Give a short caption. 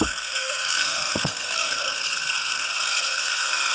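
Battery-powered toy train engines' small electric motors and plastic gears whirring steadily on plastic track.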